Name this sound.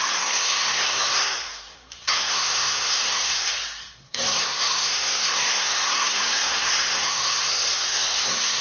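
cordless drill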